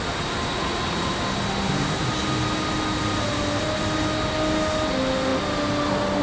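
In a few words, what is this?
wind noise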